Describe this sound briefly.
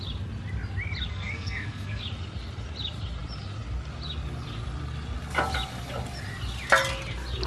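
Small birds chirping again and again over a steady low rumble, with a few knocks and clatters from handling soaked wood chips.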